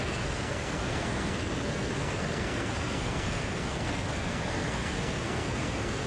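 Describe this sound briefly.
Cirrus SR22 single-engine propeller plane in steady cruise, heard from outside in the airflow: a loud, unbroken rush of wind over the microphone with the low drone of the piston engine and propeller beneath it.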